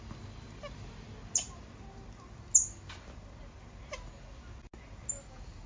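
Pet squirrel monkey and ring-tailed lemur play-fighting, with a few short, very high-pitched squeaks, each falling slightly in pitch: one about one and a half seconds in, one near three seconds, and two near the end.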